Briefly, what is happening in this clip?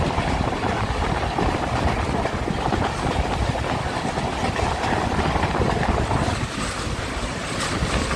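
Passenger train rolling along the track: a steady rumble and rattle of the cars on the rails.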